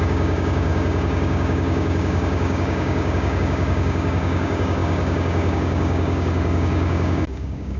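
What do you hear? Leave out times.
Engine of a floating lift-net fishing boat running steadily.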